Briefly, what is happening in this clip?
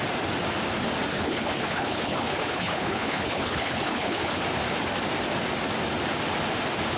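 A waterfall's water rushing steadily, an even hiss that holds at one level without change.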